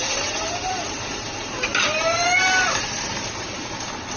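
Oil in a cooking pan starts sizzling suddenly under half a second in, as chopped potato, onion and curry leaves go into it, and keeps sizzling steadily. A sharp clack a little over one and a half seconds in. Two long calls that rise and fall in pitch sound over the sizzle.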